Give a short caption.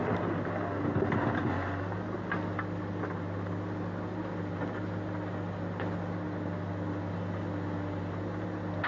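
Diesel engine of a Case backhoe loader running steadily, with four bursts of clattering rocks as the bucket scrapes up and dumps stones into a tractor trailer.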